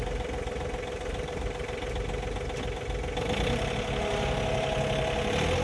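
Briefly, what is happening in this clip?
John Deere compact tractor's diesel engine running at low speed while it backs a utility trailer on a 3-point trailer mover.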